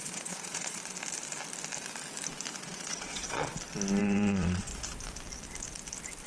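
Flathead fillet frying in oil in a pan, a steady faint sizzle with fine crackles. About halfway through, a short low hum lasting under a second rises above it as the loudest sound.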